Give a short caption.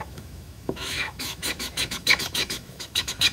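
Art marker tip scrubbing on paper while colouring in a drawing.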